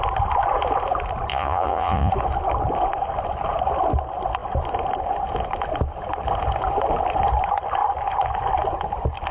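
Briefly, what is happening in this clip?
Underwater sound picked up by a camera held below the surface over a coral reef: a muffled, steady wash of water noise with a constant hum and frequent sharp clicks throughout.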